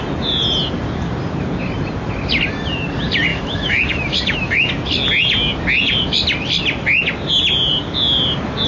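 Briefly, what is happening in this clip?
Birds singing.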